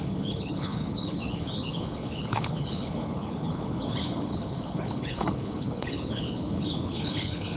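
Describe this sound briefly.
Several small songbirds chirping and twittering.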